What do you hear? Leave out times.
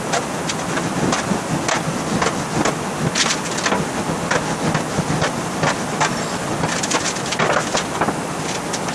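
Aluminium sheet panel being rolled back and forth through an English wheel whose upper wheel is wrapped in a rubber band, shaping a one-direction curve: scattered light metallic clicks and taps.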